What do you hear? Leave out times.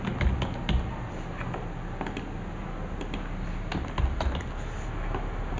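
Typing on a computer keyboard: irregular short runs of keystroke clicks over a steady low hum.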